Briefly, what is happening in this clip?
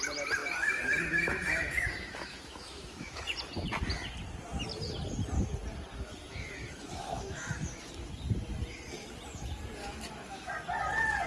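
Birds calling.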